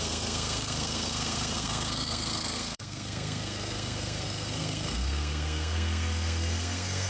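Ozeam 1.3 hp outboard motor running out of the water, steady at first, with a very short break a little over two seconds in. About two-thirds of the way through, the engine speed rises and the centrifugal clutch drives the newly made two-blade propeller, which spins freely in the air.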